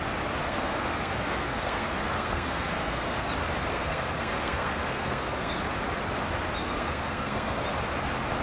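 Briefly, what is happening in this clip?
Steady outdoor rushing noise with no distinct events.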